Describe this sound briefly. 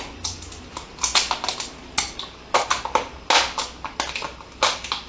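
Irregular clicks, taps and scrapes of a utensil against a plastic ricotta tub and a frying pan as ricotta is spooned into pepper sauce.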